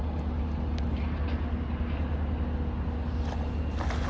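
A cast net is thrown and splashes down onto shallow water near the end. Under it runs a steady low rumble.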